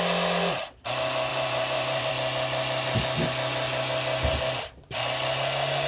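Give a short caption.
Oral-B electric toothbrush running in the hand: a steady buzz broken by about a dozen short pauses. Its pitch and pulse pattern change from one stretch to the next.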